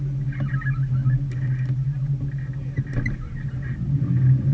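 Small river boat's motor running steadily at low speed, an even low hum. A few faint high chirps sound over it early on and again about three seconds in.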